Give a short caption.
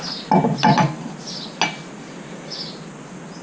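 Irregular metallic clinks and knocks of hand tools working at a car wheel as the car is jacked up and a cross wheel brace is set on the wheel nuts.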